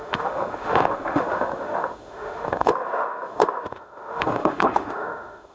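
Paintball markers firing: irregular sharp pops, with the loudest shots a little past halfway and a quick cluster a second or so later.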